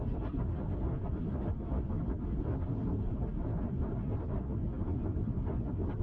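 Wind buffeting the microphone on a moving ride, over steady traffic and road noise.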